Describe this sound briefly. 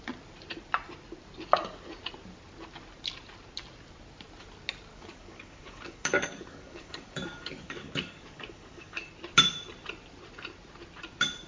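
Mukbang eating sounds: irregular mouth clicks and chewing, with a metal fork and wooden spoon scraping and tapping a metal frying pan.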